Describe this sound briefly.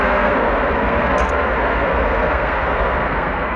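Antonov An-225 Mriya's six Ivchenko-Progress D-18T turbofan engines running loud and steady.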